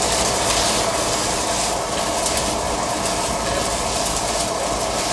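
Diced sweet potatoes sizzling in a frying pan as the pan is shaken over the hob, a steady hiss.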